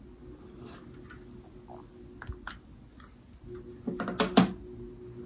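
Ceiling fan running in a small room: a faint steady motor hum. Scattered light clicks sound over it, with a louder cluster of clicks and rattling about four seconds in.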